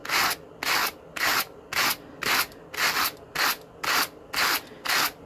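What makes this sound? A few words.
hand carder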